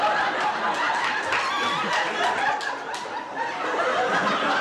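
An audience laughing and chuckling, many voices at once, with scattered sharp clicks.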